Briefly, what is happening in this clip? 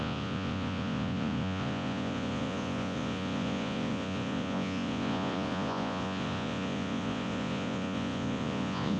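Hyundai crawler excavator's diesel engine running steadily under working load.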